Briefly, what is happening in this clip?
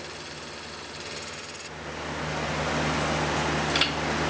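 Scroll saw running, its blade cutting a small wooden block, a steady mechanical buzz.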